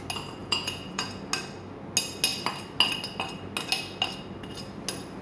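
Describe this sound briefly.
Spoon clinking repeatedly against a small bowl while fried onions are served out of it onto biryani rice.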